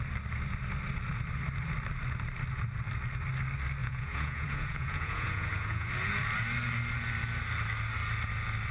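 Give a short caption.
Snowmobile engine running at speed, heard close up from a camera stuck to the sled's hood.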